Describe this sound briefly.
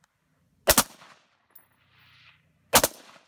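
Two AR-style rifles firing single shots at an uneven pace, about twenty reports in all, some coming in quick pairs as the two shooters' shots overlap.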